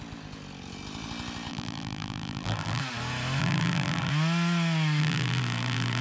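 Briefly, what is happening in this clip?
Two-stroke Husqvarna chainsaw cutting a felled red pine log.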